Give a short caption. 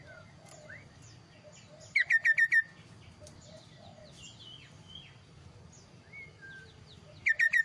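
A caged kaso-kaso songbird calling.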